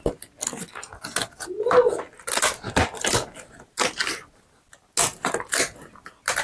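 Dry sal leaves crackling and rustling in the hands as they are folded and joined into a leaf plate, in short irregular crackles with brief pauses between.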